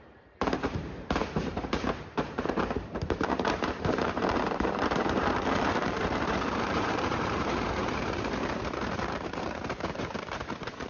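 Firecrackers packed inside a burning Ravan effigy going off. After a brief lull, separate sharp bangs start about half a second in, then thicken within a few seconds into a dense, continuous crackle of explosions.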